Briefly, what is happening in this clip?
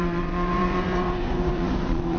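Mazda MX-5 Miata (NC) four-cylinder engine heard from inside the cabin, pulling out onto the track.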